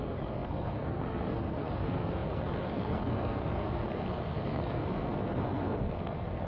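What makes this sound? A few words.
wind noise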